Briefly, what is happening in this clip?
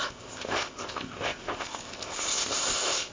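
Close-miked chewing and crisp crunching of a mouthful of yeolmu kimchi bibimbap, with many quick sharp crunches.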